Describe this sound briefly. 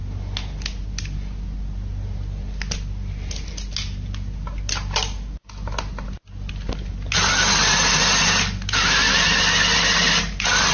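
Light clicks of LEGO Technic parts being handled and fitted.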